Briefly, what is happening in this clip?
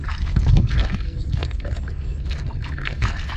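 Hands splashing and sloshing in shallow muddy water, with irregular small splashes as they grope along the bottom for a catfish.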